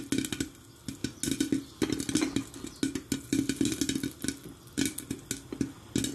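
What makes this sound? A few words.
popcorn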